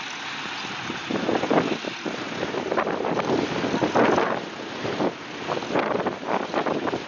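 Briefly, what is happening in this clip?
John Deere tractor's diesel engine running under load while pulling a mounted plough through stubble.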